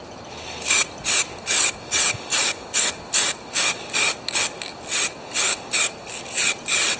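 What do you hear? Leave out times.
Aerosol spray-paint can: a quick rattle of the mixing ball as the can is shaken.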